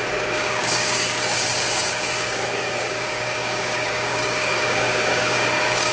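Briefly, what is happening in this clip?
Dyson Ball Multifloor vacuum cleaner running steadily through its bare hose wand, a constant motor tone under the airflow rush. Now and then there are brief bursts of hissing and rattling as rice, candy and rhinestones are sucked up the wand.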